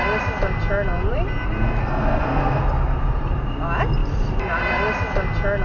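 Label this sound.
car horn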